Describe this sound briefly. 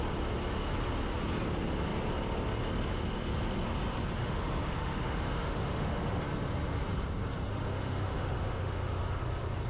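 Motorcycle engine running steadily while riding, its pitch drifting slowly up and down with speed, over continuous wind and road noise on the microphone.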